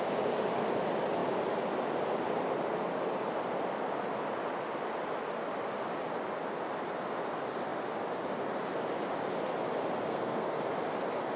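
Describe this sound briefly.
Sea surf washing steadily onto a sandy beach, swelling and easing slowly as the waves come in.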